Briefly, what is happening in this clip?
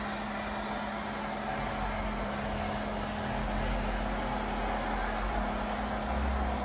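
Radio-controlled model vehicle running with a steady mechanical hum.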